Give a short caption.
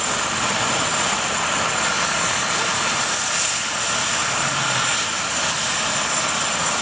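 Bell 412 twin-turbine helicopter running on the ground with its rotors turning: a steady turbine whine with a high, constant tone over the rotor and engine noise.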